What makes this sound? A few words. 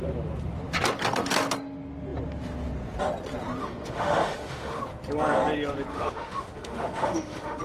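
knocks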